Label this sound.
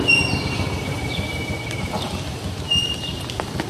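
animal calls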